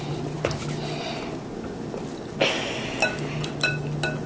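Wire whisk stirring a thick mixture of sweetened condensed milk and egg yolk in a bowl, with a few light metallic clinks of the whisk against the bowl in the second half.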